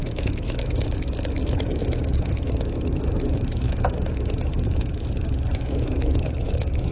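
Conventional saltwater fishing reel being cranked, its gears ticking rapidly, over a steady low rumble from the boat and wind.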